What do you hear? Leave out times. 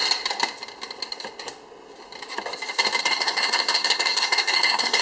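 Hand-operated flour sifter being worked, its mechanism clicking rapidly as flour is sifted into batter.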